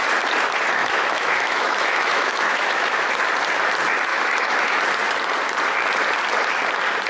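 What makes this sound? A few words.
audience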